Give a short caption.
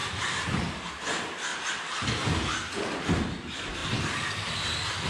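Electric 1/10-scale RC rally cars running on an indoor astroturf track against a noisy background, with several dull thumps and knocks.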